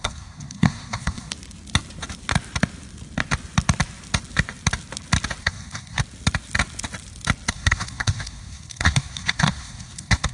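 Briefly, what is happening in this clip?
A firework going off.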